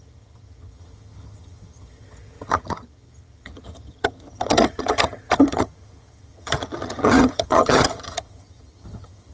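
Handling noise right at the onboard camera's microphone: a hand touching and moving the model glider that carries the camera, giving short scrapes and rubbing in three bouts, the loudest about five and eight seconds in.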